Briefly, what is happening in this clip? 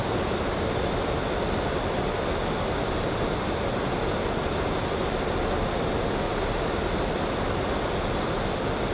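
A steady, even rushing noise with no separate events.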